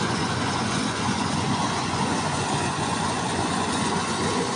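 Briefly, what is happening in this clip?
Engine-driven corn sheller with a blower, running steadily under load: a loud, even mechanical noise that does not let up.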